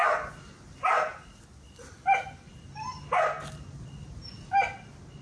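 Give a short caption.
A dog barking repeatedly in short bunches of one to three barks.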